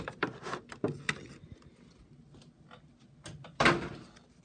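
Clear plastic card packaging crinkling and clicking as it is handled, with a single louder plastic clack about four seconds in.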